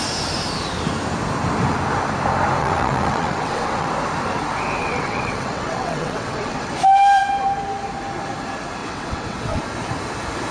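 Steam tank locomotive standing and hissing steam steadily, with one short whistle blast about six and a half seconds in that fades away over a second or so.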